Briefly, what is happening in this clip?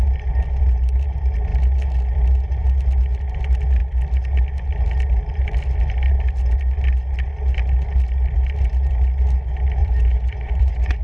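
Steady low rumble of a fat bike rolling over packed snow, picked up through a handlebar-mounted camera, with scattered small clicks and crunches.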